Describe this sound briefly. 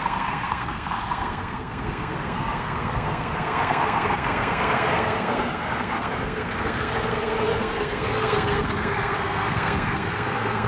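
Road traffic at an intersection: cars passing by with tyre and engine noise.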